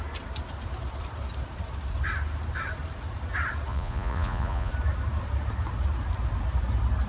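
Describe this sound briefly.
Guinea pig chewing fresh hay: a quick, irregular patter of small crisp clicks over a low steady rumble.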